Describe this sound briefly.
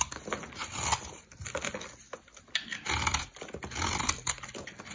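A knife blade shaving a bar of pink soap, crisp scraping and crackling as curls and flakes break off.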